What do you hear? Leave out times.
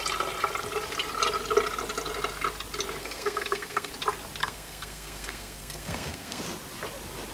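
Tap water running onto a copper etching plate held under the tap in a sink.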